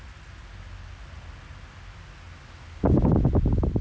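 Oscillating SMC table fan running, heard as a low steady rumble of its air. About three seconds in, as the head swings round to face the microphone, its breeze hits the microphone and sets off loud, rapid wind buffeting.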